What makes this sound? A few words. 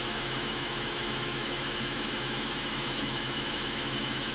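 power drill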